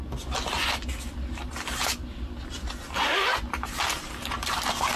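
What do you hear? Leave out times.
Scratching and rubbing of pen and marker strokes on journal paper, with paper handling.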